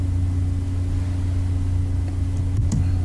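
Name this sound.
computer click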